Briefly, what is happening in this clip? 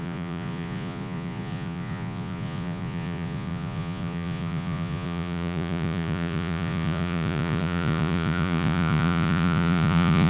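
CC201 diesel-electric locomotive hauling a passenger train as it approaches.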